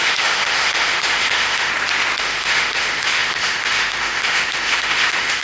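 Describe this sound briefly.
A large audience applauding in a standing ovation, dense clapping with some sharp single claps standing out.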